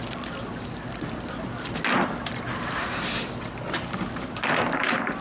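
Wet cast net being shaken over a wooden dock, yellow perch, weed and water dropping and spattering onto the boards. There are three louder wet slaps, one about two seconds in and two close together near the end, over light pattering.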